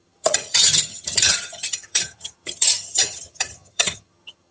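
Chopped onion being tipped into a stainless steel mixing bowl: an irregular run of about ten sharp clinks and scrapes against the steel, stopping a little after three and a half seconds in.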